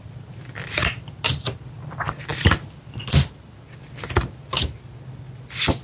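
Pokémon trading cards being slid and flicked one past another in the hand: a string of short, irregular papery clicks and swishes of card stock.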